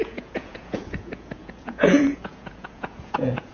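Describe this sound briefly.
A man laughing in short, breathy, irregular bursts.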